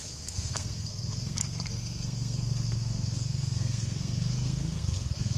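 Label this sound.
engine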